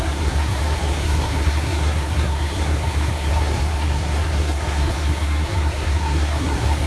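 Steady drone of a small propeller airplane's engine and propeller heard inside the cockpit: a deep, even rumble with a faint steady whine on top.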